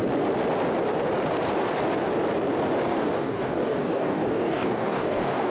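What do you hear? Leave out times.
Rough sea surf breaking and washing up a sandy beach in strong wind, a continuous roar of water that swells and eases as the waves come in, with wind blowing on the microphone.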